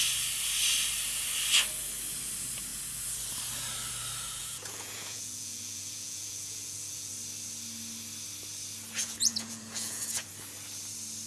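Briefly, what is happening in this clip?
Airbrush spraying paint in uneven hissing spurts.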